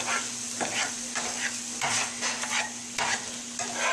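Scrambled eggs being stirred and scraped around a nonstick frying pan with a utensil, over a soft sizzle. The utensil knocks sharply against the pan about two seconds in and again just after three seconds.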